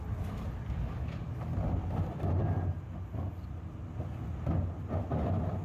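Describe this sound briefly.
Rear-loading recycling truck's diesel engine running while carts are emptied into its hopper, with repeated bangs of plastic carts knocking against the hopper rim.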